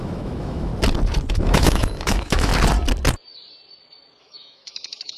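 Loud rushing wind-and-road noise with a quick run of sharp bangs or clatter for about two seconds, cutting off suddenly. About four and a half seconds in, an impact lawn sprinkler starts up, ticking rapidly and evenly.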